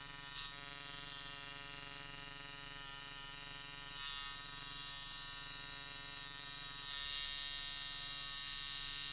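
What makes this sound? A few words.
tattoo machine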